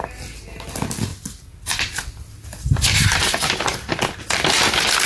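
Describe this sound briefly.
Soft rustling as a fabric case is handled.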